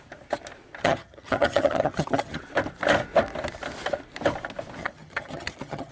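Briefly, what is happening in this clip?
Plastic lower dash trim panel of a 2004 Ford F-150 clicking, knocking and rattling as fingers pry at its edge to pop it out of the dash.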